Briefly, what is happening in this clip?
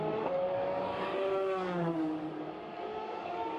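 Endurance race cars running at speed, several engines heard at once, their pitch climbing and dropping over and over as they shift gears, brake and accelerate.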